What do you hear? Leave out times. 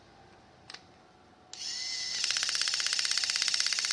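Hyper Tough cordless drill running in bursts with a scissors blade clamped in its chuck.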